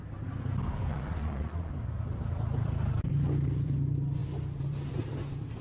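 A motor vehicle's engine running past, building from about half a second in, loudest around the middle, then easing off. A few sharp knocks come near the end.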